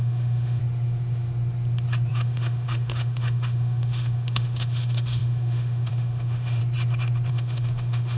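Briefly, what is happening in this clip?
Steady low hum.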